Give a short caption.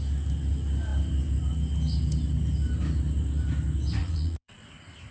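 Outdoor ambience.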